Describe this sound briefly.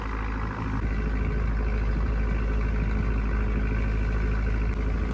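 Fishing boat's inboard engine running steadily at a constant pitch.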